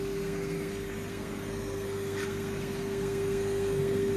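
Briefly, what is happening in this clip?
Launch R1234yf air-conditioning service machine running with a steady, even hum and tone.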